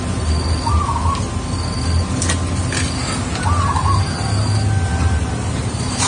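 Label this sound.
bird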